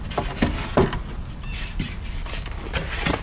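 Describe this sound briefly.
Several wooden knocks and thumps as a sheet of 5/8-inch plywood and 2x3 boards are turned over and set down on wooden sawhorses.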